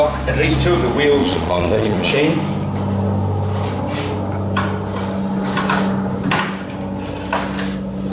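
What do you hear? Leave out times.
Expanded-polystyrene foam packing being pulled out of a cardboard carton, in several bursts of rubbing and scraping.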